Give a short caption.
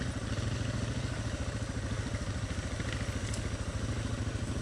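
Suzuki DR650's single-cylinder four-stroke engine running steadily as the bike rides a dirt track.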